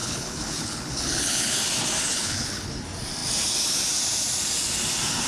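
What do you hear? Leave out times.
Small narrow-gauge steam locomotive letting off steam in a loud, steady hiss.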